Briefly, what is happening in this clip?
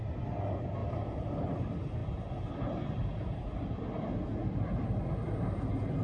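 Boeing 767-300ER's twin jet engines running at taxi power.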